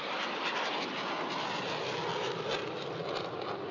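Eurofighter Typhoon jet fighter with twin EJ200 turbofans passing overhead in a display flight: a steady jet rush whose pitch sinks slowly.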